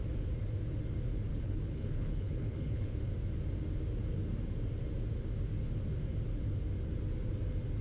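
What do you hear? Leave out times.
Steady low rumble of a Boeing 777-300ER's cabin on approach, heard at a window seat beside its GE90-115B engine, with a faint steady hum over it.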